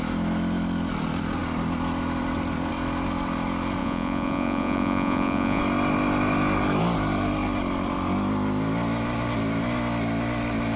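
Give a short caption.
Dirt bike engine running under way, its pitch rising and falling as the throttle opens and closes.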